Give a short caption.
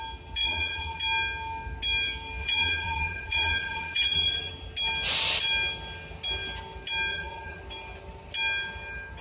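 Railway level-crossing warning bell ringing, a steady, evenly repeating series of ringing strikes. It signals that a train is approaching the crossing.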